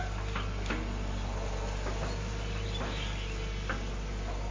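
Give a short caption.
Excavator's diesel engine running steadily as the machine digs, heard from the cab, with scattered sharp knocks and clanks as the bucket and arm work mud and weeds out of a ditch.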